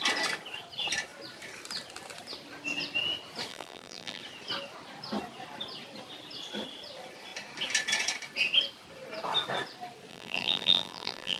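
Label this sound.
birds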